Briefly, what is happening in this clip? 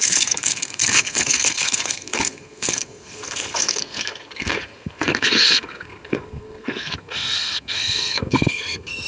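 Great tit caught in a wooden-framed wire trap cage, fluttering and scrabbling against the wire as a hand reaches in to take it: a run of quick, irregular rustling and scraping noises.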